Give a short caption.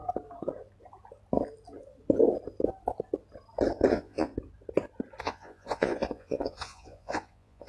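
Close-miked eating sounds: a person chewing a mouthful of rice and shredded chicken with irregular wet mouth smacks and clicks.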